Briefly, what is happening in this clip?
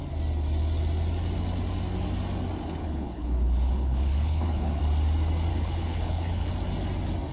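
Crawler bulldozer's diesel engine running hard under load as the machine pushes brush and branches with its blade.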